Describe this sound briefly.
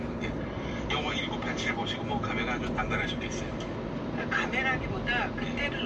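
Voices speaking over a steady low rumble and a constant hum.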